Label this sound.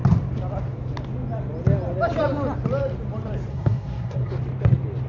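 volleyball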